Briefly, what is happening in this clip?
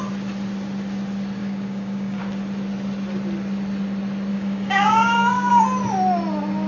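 Domestic cat meowing.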